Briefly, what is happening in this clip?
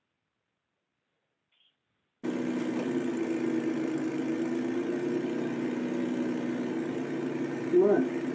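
Driving simulator's engine sound, a steady hum on a few fixed pitches, played back over a video call.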